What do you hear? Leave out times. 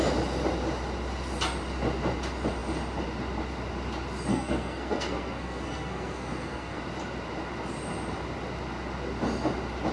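Train running noise heard from inside a passenger car moving through station tracks: a steady low rumble with the wheels clicking over rail joints and points.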